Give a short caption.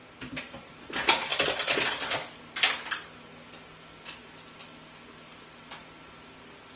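La Marzocco Strada EP espresso machine pulling a shot through a bottomless portafilter.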